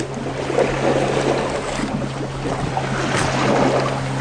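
Soft scraping of a fillet knife slicing along a northern snakehead fillet on a wooden plank, as the rib bones are cut out. Under it runs a steady low hum with outdoor wind and water noise.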